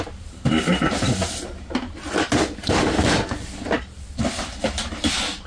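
Cardboard boxes of Lego sets being shifted and pulled from a crowded shelf: a scattered run of light knocks and scrapes, the sharpest about two and a half seconds in.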